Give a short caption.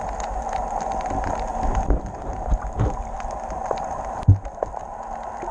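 Water sound picked up by an underwater camera in its housing: a steady hiss with scattered clicks and knocks.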